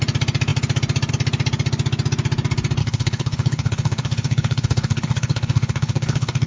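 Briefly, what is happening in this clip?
Small boat's engine running steadily under way, a fast, even chugging beat.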